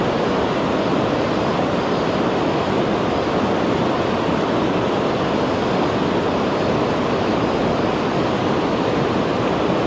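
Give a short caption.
Shallow river riffle flowing over cobbles: a steady rush of moving water with no change in level.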